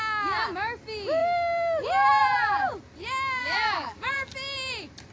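Two women's yelled call-outs, recorded in post as group (walla) lines for a crowd scene: a string of high, drawn-out cheering yells, each about half a second to a second long, with short breaks between them.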